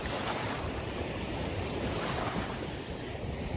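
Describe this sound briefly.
Shallow sea water washing and sloshing around waders, swelling louder a few times, with wind rumbling on the microphone throughout.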